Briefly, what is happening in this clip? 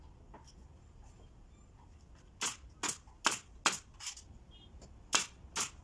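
Pneumatic nail gun firing nails into wooden frame strips.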